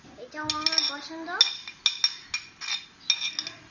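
Metal cutlery scraping and clinking against ceramic plates as food is pushed off one plate onto a plate of rice. A quick run of sharp clinks fills the second half.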